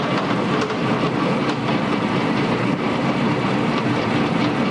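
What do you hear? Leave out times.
Industrial abrasive potato washer-peeler running, its abrasive rollers turning under water sprays while potatoes tumble and knock against one another and the steel tub, giving a loud, steady clatter over the hiss of the water.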